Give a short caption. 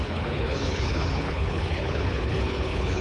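Railway station concourse ambience: a steady low rumble under an even background hubbub.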